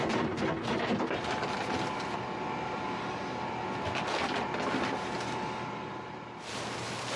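Clattering knocks and scraping of a plastic scoop and containers at a flour bin, then a quieter stretch over a steady machine hum with a short rustle of flour being scooped from a paper sack about four seconds in. Near the end a louder, even rustling hiss takes over.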